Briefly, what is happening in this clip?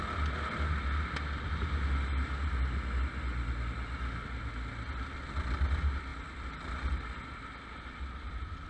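Go-kart engine running at racing speed, heard from a camera mounted on the kart, with a heavy low rumble and the level swelling and easing as the driver works the throttle through the corners.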